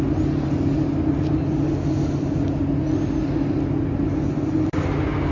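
Steady low mechanical hum, like engine or traffic noise, holding a constant drone. It cuts out for an instant about four and a half seconds in.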